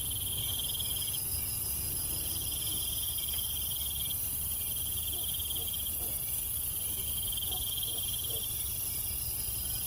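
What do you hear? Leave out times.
Insects calling.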